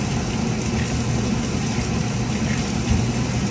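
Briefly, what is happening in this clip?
Panasonic top-loading washing machine mid-wash: water streams into the tub from above while the load turns, with a steady motor hum underneath.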